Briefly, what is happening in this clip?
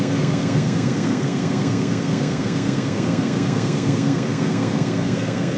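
Combine harvester heard from inside its cab while harvesting corn: a steady drone of engine and threshing machinery with a constant hum.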